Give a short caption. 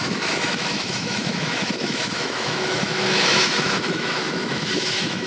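Airbus A320 twin jet engines whining steadily at low taxi power as the airliner rolls along the runway.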